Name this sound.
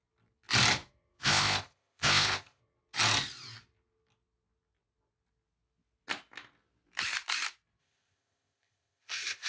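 drill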